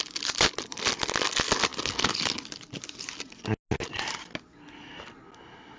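Trading-card pack wrapper crinkling and tearing as it is opened by hand, a dense run of crackly rustles that stops about four seconds in, leaving only faint handling noise.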